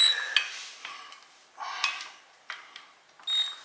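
Cordless impact wrench run in a few short bursts, its motor giving a high steady whine, as it backs out the bolts that hold the axle's bearing retainer behind the flange.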